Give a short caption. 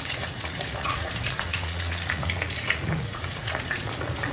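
Batter-coated surmai (kingfish) pieces shallow-frying in hot oil, a steady sizzle full of small crackles and pops, while the pieces are turned over in the pan.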